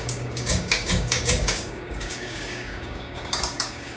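44-inch Hunter ceiling fan humming as it spins, with a run of sharp clicks and rattles as its pull chain is yanked; the hum fades out about one and a half seconds in, and a few more clicks come near the end.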